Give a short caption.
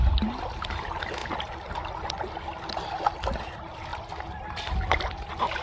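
Water lapping and splashing right at the surface, with several seals swimming and splashing close by.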